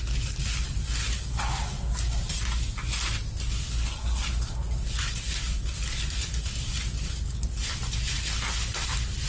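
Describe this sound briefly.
Fringed white paper rustling and crinkling in irregular short bursts as it is handled and wound around a bamboo stick.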